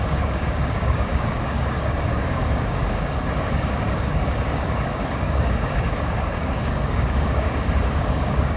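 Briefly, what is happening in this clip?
Shallow stream water rushing steadily over a rocky weir, with a low rumble underneath.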